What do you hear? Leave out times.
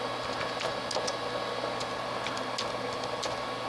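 Slow typing: about nine faint, irregular key clicks against quiet room hiss.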